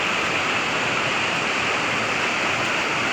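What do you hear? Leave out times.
Shallow rocky river rushing over stones and a low ledge.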